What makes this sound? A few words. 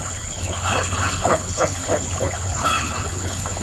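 duck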